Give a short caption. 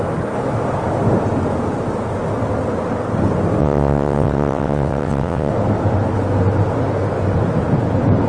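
Diesel-hauled MBTA commuter train pulling away down the line.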